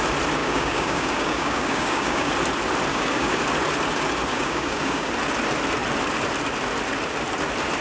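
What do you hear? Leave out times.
Steady rain falling, an even hiss that holds without pause or change.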